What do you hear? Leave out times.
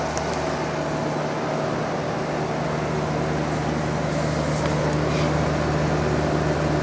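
Friedrich packaged terminal air conditioner (PTAC) running: a steady hum with a rush of air.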